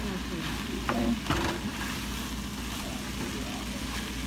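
Rice, onions and hearts of palm frying in butter in a skillet, sizzling steadily while a spatula stirs them, with a few short scrapes and knocks of the spatula against the pan around one and a half seconds in.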